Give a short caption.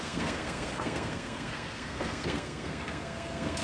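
Heritage electric tram running on street rails, its wheels giving irregular clicks and knocks over the track.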